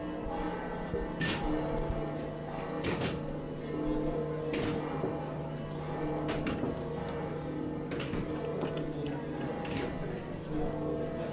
Old City of Jerusalem - Greek Orthodox Processional
Encountering a Greek Orthodox processional in the crowded market of the Old City of Jerusalem. A group of priests leading with staves pounding the ground, followed by a crowd of around 100 people as the bells toll from various churches.